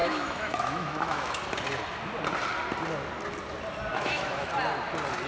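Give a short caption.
Irregular sharp pops of hard plastic pickleballs striking paddles and the court, over a murmur of background voices.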